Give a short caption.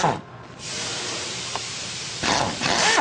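A power nut driver with a socket running nuts down onto the bolts of Flexco bolt solid plate belt fasteners, in short runs whose motor pitch bends as each nut takes up load. A steady hiss fills the gap between the first two runs.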